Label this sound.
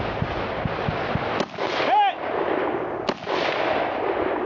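rifle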